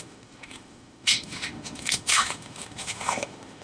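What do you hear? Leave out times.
Clear plastic wrapping being peeled off a Zelfs toy capsule by hand: faint, scattered crinkles and crackles.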